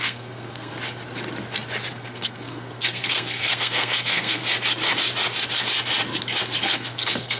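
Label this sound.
paintbrush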